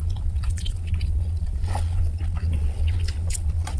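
A person biting and chewing a soft sugar-dusted donut close to the microphone, with scattered small clicks, over a steady low hum inside a car.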